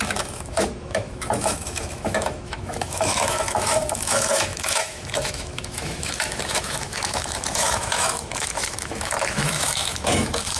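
Clear filament packing tape being peeled off a sheet-metal stove part, with a plastic bag of screws crinkling as it is worked free: an irregular run of crackles, clicks and rustles, with a few sharper snaps about halfway through and near the end.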